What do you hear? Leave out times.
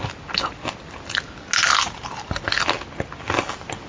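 Popworks sweet and salty popped crisps being bitten and chewed close to the microphone.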